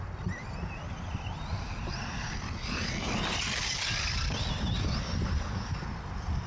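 Reely Raptor 6S RC desert buggy driving on dirt: its electric motor whines up in pitch several times as it accelerates, louder in the middle over a low rumble, with a single knock a little after the middle as it lands a jump.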